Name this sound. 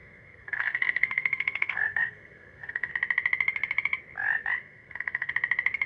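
frog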